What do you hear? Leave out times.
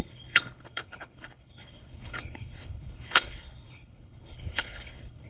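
Sharp clinks and knocks from a pressure-pot sandblaster's fill opening being handled: the plastic funnel lifted off and the fill plug fitted into the tank's neck.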